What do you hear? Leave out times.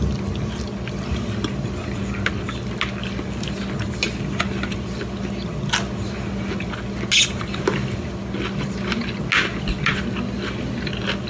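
A person biting and chewing a cooked asparagus spear close to the microphone: wet chewing with scattered sharp crunches.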